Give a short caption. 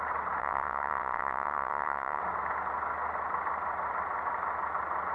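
Cessna 152's four-cylinder Lycoming engine and propeller running at low power on the ground, heard from inside the cabin as a steady, muffled drone.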